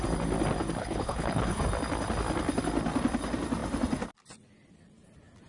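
Two-bladed military helicopter of the Bell UH-1 Huey type flying low and close: fast, steady rotor-blade beating over turbine noise. It cuts off abruptly about three and a half seconds in, leaving only faint background.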